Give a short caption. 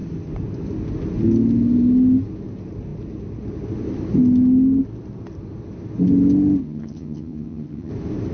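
BMW Z4 3.0i's M54B30 3.0-litre straight-six engine heard from inside the cabin, pulling along steadily over tyre and road noise.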